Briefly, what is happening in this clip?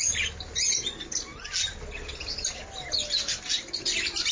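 A flock of budgerigars chattering and chirping in quick, overlapping bursts, on and on without a break.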